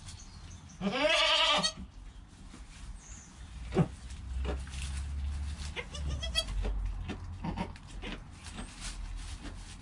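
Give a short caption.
Young goats bleating in their pen. Several separate bleats.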